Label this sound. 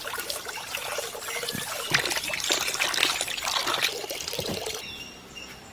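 running water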